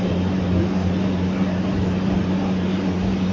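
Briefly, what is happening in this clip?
Assault air bike's fan whirring steadily as the rider pedals, a constant rush of air over a low steady hum.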